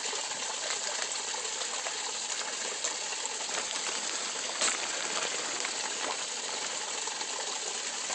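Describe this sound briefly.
Steady rush of water in a garden koi pond, with koi splashing and slurping at the surface.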